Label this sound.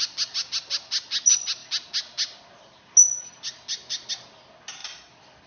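spiderhunter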